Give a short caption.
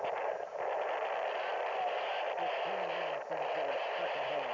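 Steady rushing outdoor noise on the camcorder microphone.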